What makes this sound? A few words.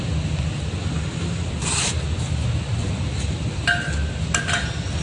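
clink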